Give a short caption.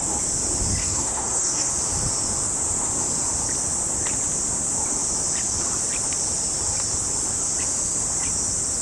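A steady, high-pitched chorus of insects chirring in the field.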